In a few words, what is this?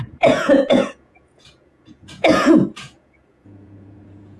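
cough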